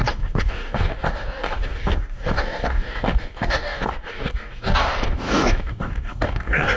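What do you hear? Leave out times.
Mountain bike descending fast over loose gravel singletrack: tyres crunching and the bike rattling and knocking over stones in a dense, irregular stream of clicks, with a constant low wind rumble on the microphone.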